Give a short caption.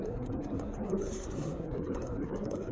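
Small spinning reel cranked steadily, reeling in a hooked fish, its gears and line roller giving light clicks and scratches over a steady low rush of wind on the microphone.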